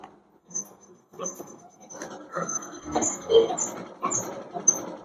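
Cloth fabric rustling and rubbing as a folded suit piece is handled and shaken open. Faint, short, high chirps repeat through it.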